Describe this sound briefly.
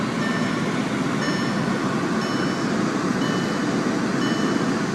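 A 2011 Volkswagen Jetta SportWagen's 2.0-litre turbodiesel idling, heard from inside the cabin.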